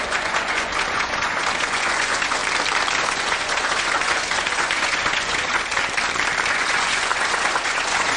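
A room of banquet guests applauding steadily, a dense crackle of many hands clapping.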